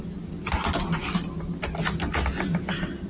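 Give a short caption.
Typing on a computer keyboard: several short runs of keystrokes with pauses between them.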